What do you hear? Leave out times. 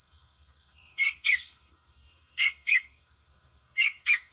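Young sooty-headed bulbul (trucukan) calling.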